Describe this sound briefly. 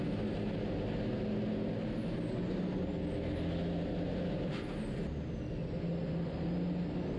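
Racing semi-trucks' diesel engines running hard around the oval, a steady drone of several engine pitches.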